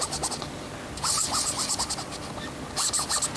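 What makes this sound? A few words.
football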